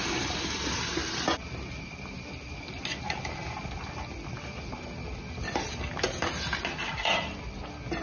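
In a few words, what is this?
frying pan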